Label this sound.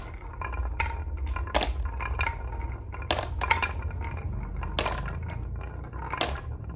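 marbles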